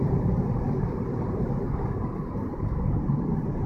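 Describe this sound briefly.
A car driving steadily through a road tunnel, heard from inside the cabin: a low, even rumble of tyres and engine.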